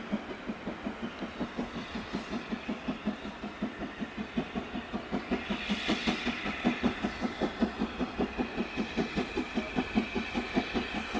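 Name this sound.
steam locomotive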